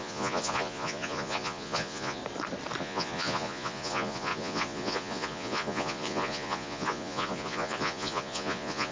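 Baby cinnamon capuchin monkey suckling on a bottle nipple: faint, quick wet sucking clicks, several a second, in an uneven rhythm.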